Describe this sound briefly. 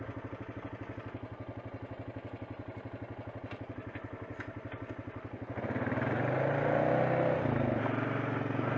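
ATV engine running as the quad is ridden slowly along a trail.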